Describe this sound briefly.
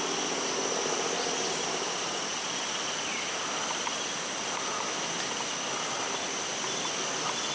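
Tropical forest ambience: a steady high-pitched insect drone with an evenly pulsing insect chirp beneath it. Scattered short bird calls and a few sharp clicks are heard over it.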